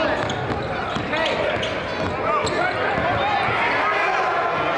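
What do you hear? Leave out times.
Basketball game in a gym: the ball bouncing on the court amid short shouts and voices.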